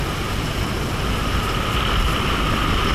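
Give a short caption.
Skis hissing over groomed snow with wind rushing over the microphone, slowly getting louder as the skier picks up speed.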